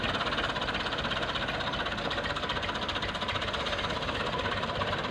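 Tractor diesel engine running steadily with an even, rapid chug, its PTO coupled by a long driveshaft to a tubewell pump.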